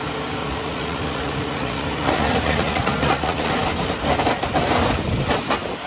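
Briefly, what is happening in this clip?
A Forestwest 120mm wood chipper's 15 hp petrol engine runs steadily.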